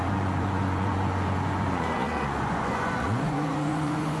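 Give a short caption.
Car engines in a roll race, heard from inside a car: a steady cruising note.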